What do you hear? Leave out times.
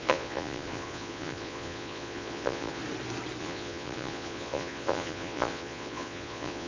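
Wooden spoon stirring ground venison and diced vegetables in a nonstick frying pan over a steady sizzle, with a handful of sharp knocks of the spoon against the pan.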